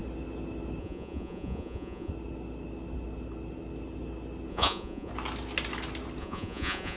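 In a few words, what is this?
pouring water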